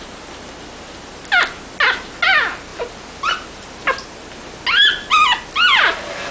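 Seventeen-day-old pug puppy squealing and whimpering: a run of about eight short, high-pitched cries starting about a second in, several falling in pitch, loudest in the second half.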